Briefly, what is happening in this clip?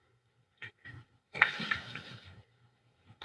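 Eggs tapped and cracked on the rim of a glass bowl and a fork knocking against the glass: a scattered series of sharp clicks and knocks.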